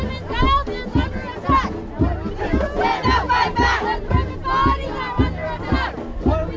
Speech > Conversation / Crowd
Protest Chants - Women's March 2018 in NYC
Recorded on a Zoom H1 at the 2018 Women's March held in New York City, NY, USA
chants, crowd, demonstration, march, people, protest, voice